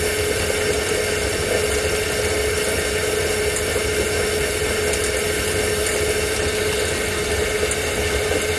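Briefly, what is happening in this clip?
Homemade glass lathe running: a steady hum with one constant tone and an even hiss as its chain-driven chucks turn a borosilicate glass tube.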